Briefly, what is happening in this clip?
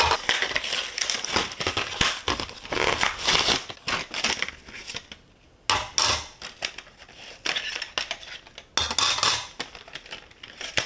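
Kitchen clatter: dishes and metal utensils clinking, scraping and knocking. A few scattered clinks come first.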